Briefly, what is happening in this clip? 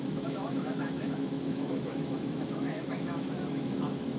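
Steady running drone of the Montenvers electric rack railway train heard from inside the carriage as it descends, with a constant low hum. Faint voices talk in the background.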